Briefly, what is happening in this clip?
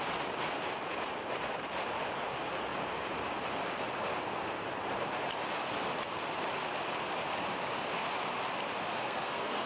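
Wind rushing over the microphone of a camera on a moving scooter, a loud, steady roar that drowns out the engine.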